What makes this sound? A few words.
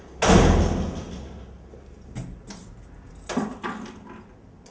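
door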